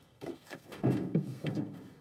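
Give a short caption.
Irregular knocks, bumps and scrapes as a top-loading washing machine is shifted and slid down wooden stairs, with a few sharper thuds.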